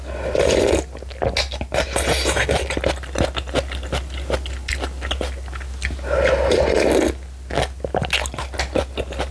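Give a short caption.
Close-miked chewing and crunching of spicy napa-cabbage kimchi, with rapid crackling bites.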